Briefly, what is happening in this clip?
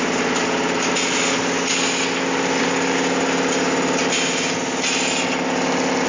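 A vertical form-fill-seal pouch packing machine with a servo auger filler and pneumatic cylinders running.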